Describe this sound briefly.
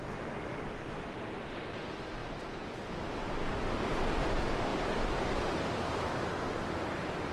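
Sea surf.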